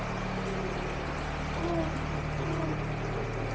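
Narrowboat engine running steadily at cruising pace, a low even hum.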